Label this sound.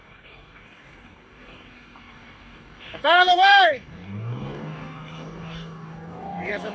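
engine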